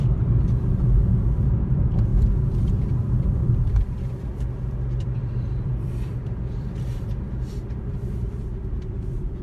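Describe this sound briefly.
A car driving on wet pavement, heard from inside the cabin: a steady low rumble of the tyres and engine.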